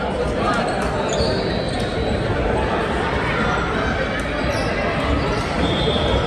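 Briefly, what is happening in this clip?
Busy indoor gym ambience: volleyballs thudding on the hardwood floor and off hands, occasional short sneaker squeaks, and the overlapping chatter of players, all echoing in a large hall.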